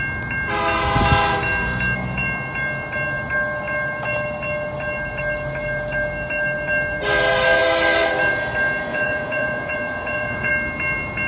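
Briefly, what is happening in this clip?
Level-crossing bells ringing in a steady pulsing rhythm.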